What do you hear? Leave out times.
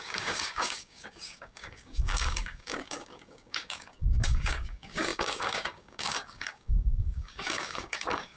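Clear plastic vacuum-seal bag crinkling as it is handled and pieces of raw chicken are put into it. Several soft, dull thumps run along with the crinkling.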